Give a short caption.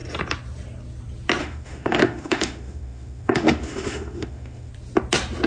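Wooden toy pieces knocking and clacking together as they are handled.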